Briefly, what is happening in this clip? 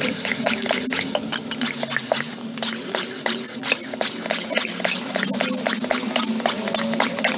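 Electric air pump running, inflating a vinyl inflatable toy through its valve.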